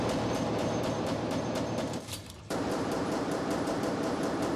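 Rapid handgun fire at an indoor shooting range, about five shots a second. It breaks off abruptly about halfway through and goes straight into a second burst.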